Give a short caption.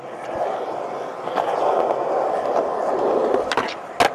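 Skateboard wheels rolling steadily over rough, cracked old tennis-court asphalt, with a few sharp clacks of the board hitting the ground.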